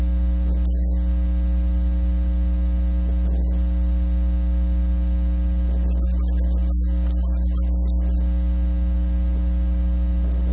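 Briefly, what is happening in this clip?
Steady electrical mains hum: a low buzz with a stack of steady overtones, unchanging throughout.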